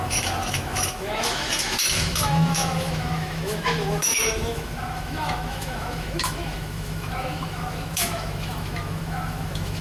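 Metal clinks and taps of a brake caliper piston compressor tool being worked against and removed from a brake caliper, a few sharp clinks standing out. A low steady hum runs underneath.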